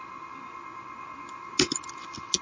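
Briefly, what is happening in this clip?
Irregular sharp clicks, singly and in quick clusters.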